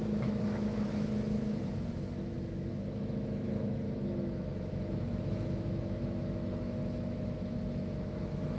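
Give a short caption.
Kato HD450 long-reach excavator's diesel engine running steadily and fairly quietly as the boom digs and swings, its note shifting a little with the hydraulic load, with a few brief knocks from the working bucket and arm.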